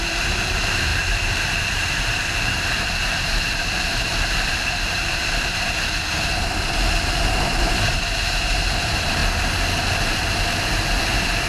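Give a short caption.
Sportbike riding at a steady speed: a constant drone of engine and wind rush that holds an even level throughout, with no sharp revs or gear changes.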